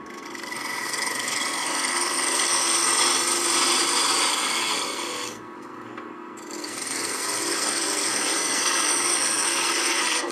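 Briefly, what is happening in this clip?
Spindle roughing gouge cutting a spinning wood blank on a lathe, making sweeping cuts to shape a cove: a steady rushing hiss of shavings coming off.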